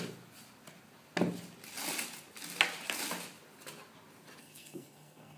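Cardboard shoebox being handled: a few knocks and scrapes as the lid is taken off, then paper and packing rustling for a couple of seconds, growing quieter near the end.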